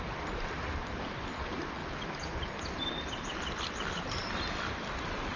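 Steady outdoor background noise on a riverbank, with a few faint, high bird chirps about halfway through.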